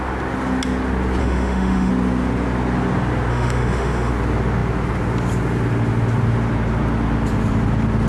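Road traffic: a motor vehicle's engine running low and steady, growing gradually louder toward the end, with a light click about a second in.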